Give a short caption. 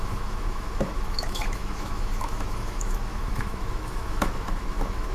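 Water pouring from a plastic water bottle into drinking glasses: a steady trickle with scattered drips and small clicks.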